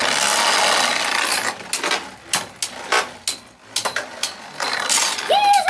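Two Beyblade Burst tops launched into a plastic stadium, whirring and scraping as they spin against the plastic floor, then sharp clicks and clacks as they strike each other and the walls. Near the end there is a short high cry from a child.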